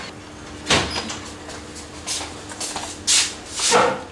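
A few short rustling and scraping sounds of cloth and household things being handled, about five over the few seconds, the loudest near the end, over a faint steady hum.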